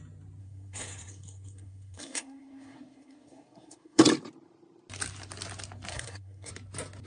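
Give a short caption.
Sharp clicks and clacks from a pop-up toaster as its lever is worked.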